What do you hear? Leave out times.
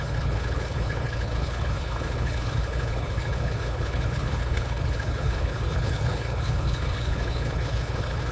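Steady low mechanical rumble with a faint constant hum, like an engine idling, holding an even level throughout.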